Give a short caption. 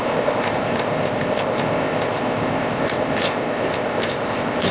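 Chewing raw serrano peppers with the mouth closed: scattered short wet clicks and crunches.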